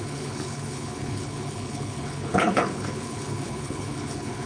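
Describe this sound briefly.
Steady hum of a commercial kitchen's extraction and machinery.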